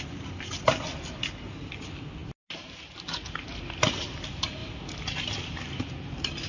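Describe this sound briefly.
Badminton rally.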